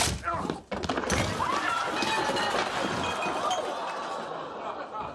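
A crash as a body falls into a laid dinner table: two heavy thuds about half a second and a second in, with dishes and food clattering and breaking. A long stretch of studio-audience laughter follows and fades out.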